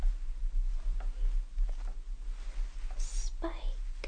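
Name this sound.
whispering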